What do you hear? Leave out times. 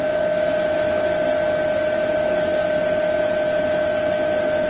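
Wood lathe running at low speed, its motor giving a steady whine and hum.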